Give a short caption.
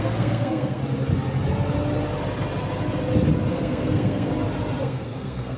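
JCB 3CX backhoe loader's diesel engine running, heard from inside the cab.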